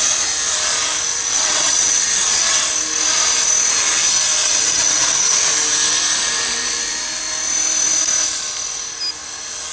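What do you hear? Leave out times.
Electric T-Rex 450 clone RC helicopter in flight.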